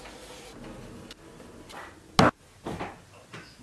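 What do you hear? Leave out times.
Close handling sounds of unboxing: cardboard box and plastic packaging knocking, rustling and clattering as a Phomemo thermal label printer and its cables are taken out.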